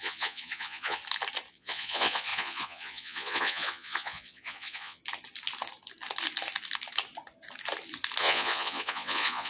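Thin clear plastic candy wrapper crinkling as fingers peel it open. It makes a continuous run of fine crackles with a couple of brief lulls.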